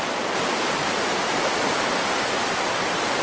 福興村, Ji'an Township - waterways
Streams of sound, Very Hot weather, Farmland irrigation waterways
Zoom H2n MS+XY
Ji-an Township, 花23鄉道, August 2014